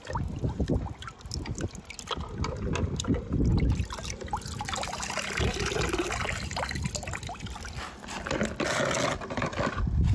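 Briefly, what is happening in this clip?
Water splashing and trickling as small toy cars are dropped into a pool of water, with many small knocks and clicks.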